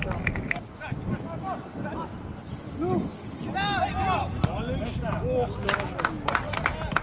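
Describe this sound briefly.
Footballers' shouts and calls across an open pitch during play.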